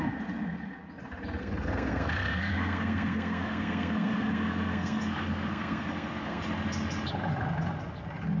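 Tractor diesel engine running under load as it hauls a trailer of soil. It revs up about one and a half seconds in, then holds a steady drone.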